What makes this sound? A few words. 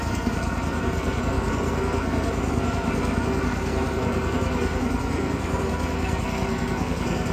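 sawmill engine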